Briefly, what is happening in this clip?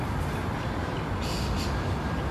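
Outdoor ambience of birds calling and chirping.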